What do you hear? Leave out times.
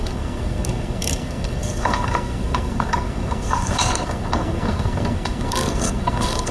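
Ratchet wrench with a 10 mm socket clicking in short, irregular runs as nuts are run down, fastening a winch contactor to its mounting plate.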